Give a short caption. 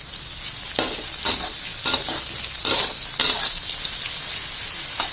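Chopped tomato, chillies, shallots and garlic sizzling in hot oil in a wok. A metal spatula scrapes and knocks against the wok again and again as the mixture is stirred.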